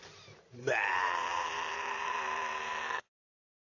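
After about a second of soft noise, a loud, drawn-out wailing cry starts suddenly, sweeps up in pitch, holds for about two seconds and is cut off abruptly.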